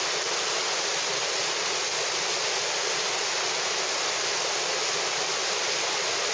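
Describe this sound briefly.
Loud, steady rush of whitewater river rapids pouring over rocks.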